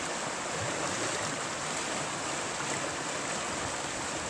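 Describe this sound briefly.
Steady rush of river white water pouring over a shallow stony rapid.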